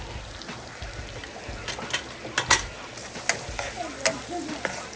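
Butter sizzling and bubbling in a stir-fry pan with lemongrass, lime leaf and freshly added minced garlic, stirred by hand. A utensil clicks sharply against the pan several times from about one and a half seconds in, and once more near the end.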